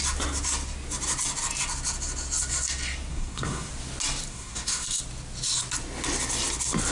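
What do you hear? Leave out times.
A dog's fur brushing and rubbing across paper close to the microphone.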